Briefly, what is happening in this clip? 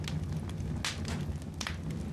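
Wood fire of glowing embers crackling.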